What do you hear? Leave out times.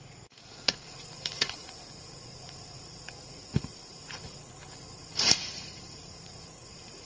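Insects chirring steadily and high-pitched in forest.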